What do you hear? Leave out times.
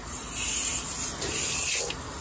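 Garden hose spray nozzle jetting water through the dirty condenser coil of a Ruud/Rheem split-AC outdoor unit: a steady hiss of spraying water.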